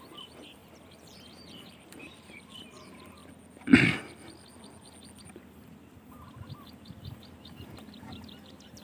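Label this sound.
birds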